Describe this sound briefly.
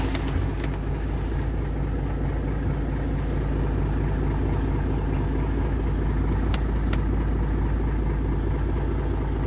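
Cummins diesel engine of a Sisu SM 300 truck idling steadily.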